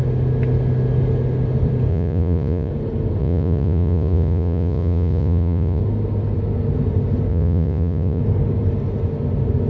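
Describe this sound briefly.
Car engine and tyre noise heard from inside the cabin while driving.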